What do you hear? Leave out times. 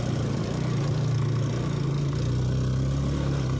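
Motorcycle engine running as the bike rides a rough dirt track.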